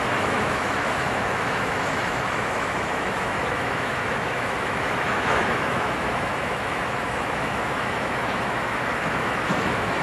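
Steady rushing noise of a Boeing 787-9's jet engines at low taxi thrust as the airliner rolls along the taxiway.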